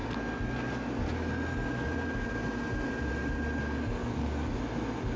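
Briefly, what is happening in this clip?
Steady whir and hum of a running electric motor or fan.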